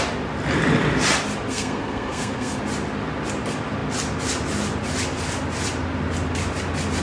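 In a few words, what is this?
paintbrush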